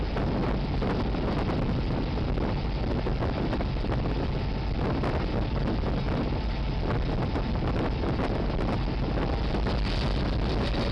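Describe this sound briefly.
Diesel locomotive running as it rolls along the track: a steady engine drone with wheel and rail noise and wind buffeting the microphone.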